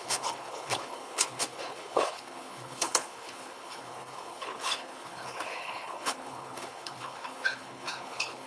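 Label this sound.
hand tools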